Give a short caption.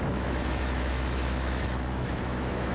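Paramotor engine and propeller running in flight, heard close up from the pilot's harness.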